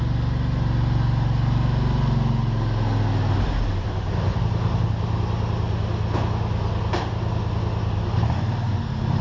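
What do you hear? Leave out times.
ATV engine running while the quad plows snow, growing steadily louder as it draws near.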